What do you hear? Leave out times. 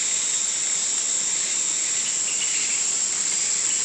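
Night insects, crickets among them, trilling steadily in a continuous high-pitched chorus, with faint scattered chirps.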